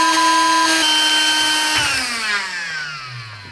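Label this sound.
vacuum motor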